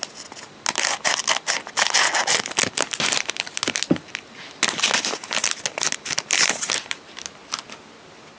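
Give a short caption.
Clear cellophane wrapper of a Pokémon card pack crinkling and tearing as it is opened by hand, in several bursts with short pauses between.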